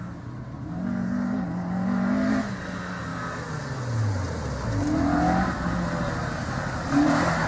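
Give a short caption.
Peugeot 106 Rallye's four-cylinder petrol engine revving hard and easing off again and again as the car is driven through a cone slalom, its note climbing and dropping with each acceleration and lift.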